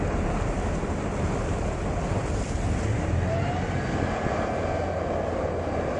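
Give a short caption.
Fire engine pumps running hard with the rush of several high-pressure hose jets.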